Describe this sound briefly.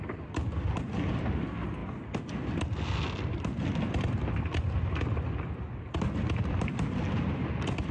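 Fireworks display: aerial shells bursting in rapid, irregular bangs over a continuous low rumble.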